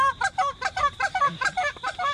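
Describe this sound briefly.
Canada geese honking: a run of loud, repeated two-note honks and quicker clucks.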